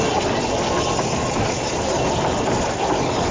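Ffestiniog Railway narrow-gauge steam train on the move: a steady rumble of wheels on the rails with a high hiss over it.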